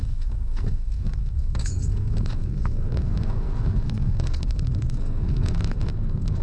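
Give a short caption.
Hyundai Tiburon heard from inside the cabin while driving: a steady low engine and road rumble.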